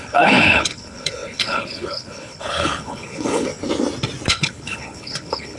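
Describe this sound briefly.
Close-up eating sounds of a man tearing meat from a cow's head by hand and sucking it off the bone.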